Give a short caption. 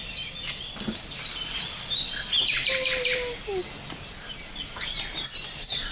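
Small birds chirping and twittering in quick runs of notes, over the fine crackle of fritters deep-frying in hot oil.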